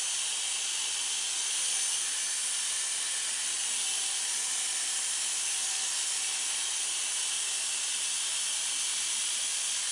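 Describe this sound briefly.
Corded electric hair clippers running steadily, cutting short hair on the back of the head over a comb.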